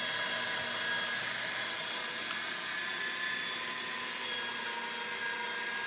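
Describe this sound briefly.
Electric meat grinder running steadily as goose meat is fed through it: a constant motor whine made of several steady tones.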